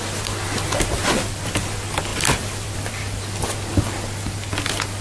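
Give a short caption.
Six-week-old tabby kittens shifting about in a plastic laundry basket.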